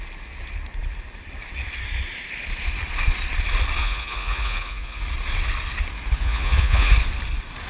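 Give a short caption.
Wind buffeting the GoPro HD Hero2's microphone while skiing downhill, with the skis hissing and scraping over the snow.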